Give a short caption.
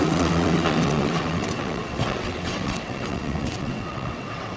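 Amtrak Superliner bilevel passenger cars rolling past on the rails, wheels running with a steady low hum.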